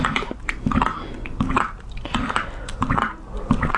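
Metal spoon clinking and scraping against a glass mug while stirring a thick lotus root starch paste made with boiling water, a rhythmic clicking about two to three times a second.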